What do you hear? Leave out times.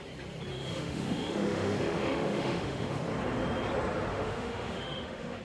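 A passing motor vehicle.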